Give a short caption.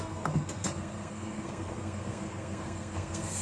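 Stainless-steel pots and bowls clinking and knocking now and then over a steady hum.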